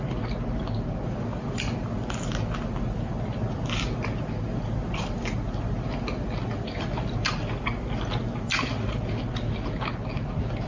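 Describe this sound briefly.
A person chewing a mouthful of toasted sourdough topped with salad and cheese.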